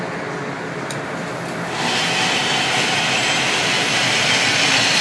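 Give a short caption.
Motorized target retriever running along its overhead track, carrying the paper target back up the range lane.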